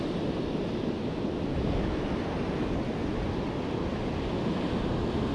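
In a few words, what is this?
ocean waves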